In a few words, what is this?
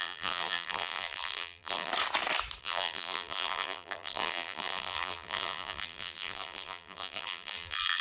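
candy wrapper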